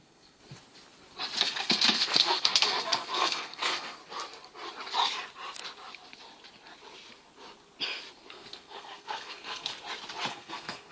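Two dogs, a big 8-month-old Kangal puppy and a smaller Kangal cross, play-fighting: panting and scuffling that starts about one and a half seconds in and is busiest for the next few seconds, with another flurry near the end.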